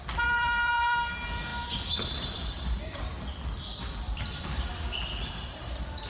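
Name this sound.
buzzer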